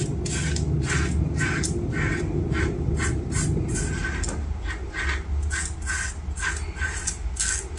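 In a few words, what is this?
safety razor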